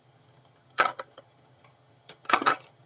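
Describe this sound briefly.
Sharp clicks and snaps of hand crimpers squeezing an insulated wire terminal, with small clatter of the tool and parts being handled on a wooden desk. About half a dozen separate clicks.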